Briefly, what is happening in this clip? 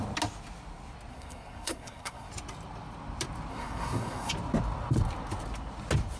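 Folding aluminium table being unfolded and set up.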